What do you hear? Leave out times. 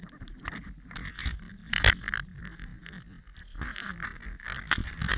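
Muffled underwater sound picked up by a camera hanging on a mackerel handline: a low rumble broken by irregular knocks and clunks.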